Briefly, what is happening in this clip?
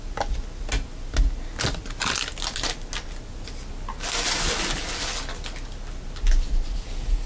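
Baseball cards being flicked and slid one by one through the hands, a run of light clicks and snaps.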